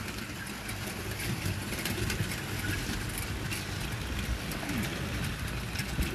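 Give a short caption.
OO gauge model trains running on the track: a steady low motor rumble with many small clicks from wheels over rail joints and points.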